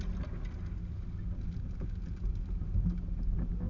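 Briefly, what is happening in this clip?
Off-road vehicle heard from inside the cabin while driving slowly over a rough forest track.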